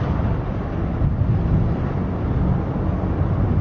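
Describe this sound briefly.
R62A subway trains rumbling along elevated track, a steady low rumble.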